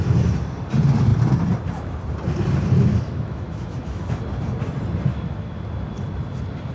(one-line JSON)
{"title": "Poznan, Piatkowo, Sobieskiego tram loop - trams on the loop", "date": "2012-09-20 12:33:00", "description": "trams creaking on the loop, passers-by.", "latitude": "52.46", "longitude": "16.92", "altitude": "91", "timezone": "Europe/Warsaw"}